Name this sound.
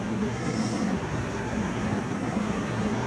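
train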